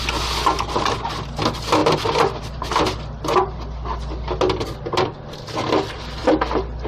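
Wet sponge scrubbing the soapy plastic bowl of a pet water fountain: quick, irregular rubbing strokes, about two a second.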